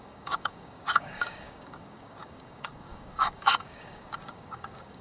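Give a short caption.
Knife blade being worked into the lid of a metal food can along its top seam to open it without a can opener. It makes sharp metallic clicks and taps, mostly in close pairs, about four pairs spread through.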